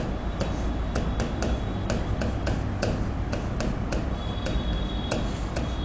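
Marker pen writing on a board: a string of quick, irregular taps and short rubbing strokes as letters are drawn, over a steady low hum.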